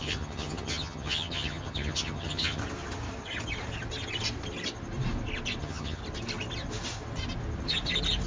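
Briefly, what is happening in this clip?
A flock of budgerigars and other small cage birds chirping and chattering.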